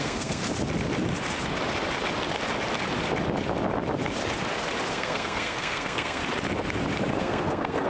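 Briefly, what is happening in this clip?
Wind buffeting the microphone and the hiss of skis sliding over packed snow during a downhill run, a steady rushing noise without a break.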